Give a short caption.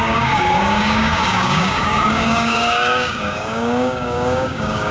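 BMW E36 coupe doing donuts: the engine revs up and down at high revs while the rear tyres spin and squeal on the asphalt.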